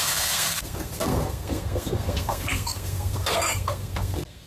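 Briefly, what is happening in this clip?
Commercial kitchen noise.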